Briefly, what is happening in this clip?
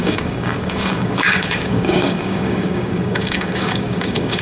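Yellow plastic Kinder Surprise capsule being pried apart by hand. Quiet fumbling and small clicks.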